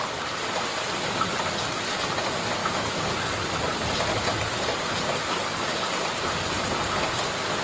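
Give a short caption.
Steady rainfall: an even, unbroken hiss of falling drops.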